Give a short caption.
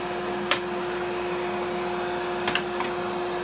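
Table saw ripping a birch board lengthwise, the blade cutting with a steady hiss over the motor's hum.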